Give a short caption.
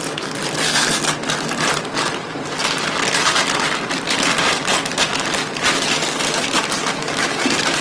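Plastic instant-noodle packet crinkling and crackling as hands work it open and pull out the dry noodle block.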